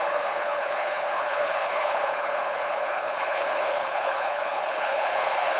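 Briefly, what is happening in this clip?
Steady, even hiss like rushing air, with no low end and no change throughout.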